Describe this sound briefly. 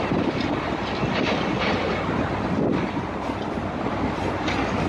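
Demolition of a concrete building frame by a high-reach excavator: scattered knocks and crunches of breaking concrete.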